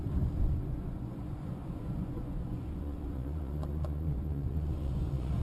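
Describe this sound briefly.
In-car dashcam sound of a car driving on a wet road: a steady low engine and road rumble with a few light clicks.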